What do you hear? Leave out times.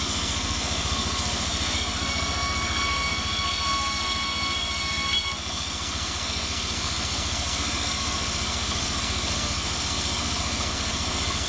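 Vertical band sawmill running steadily with a low pulsing drive drone while its blade rips teak into boards. Thin high whining tones come and go as the wood is fed through.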